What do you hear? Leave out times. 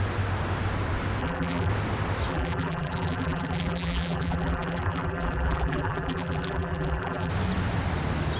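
Steady low hum and hiss of background noise, with a few short, thin, high bird chirps scattered through it, about four in all.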